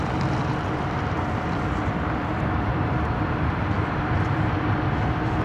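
Electric locomotive running slowly on the approach: a steady rumbling drone with two faint steady humming tones in it.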